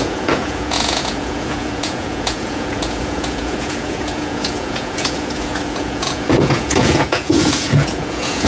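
Test leads being fetched and handled: scattered light clicks and clatter, with a louder run of clattering about six seconds in.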